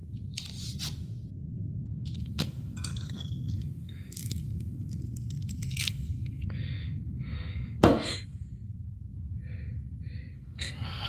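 Zombie chewing and gnawing on a bone: short scrapes and crunches at irregular intervals over a steady low drone. There is one loud crack about seven and a half seconds in, and a swell of noise near the end.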